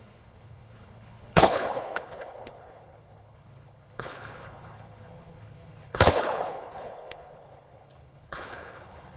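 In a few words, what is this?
pistol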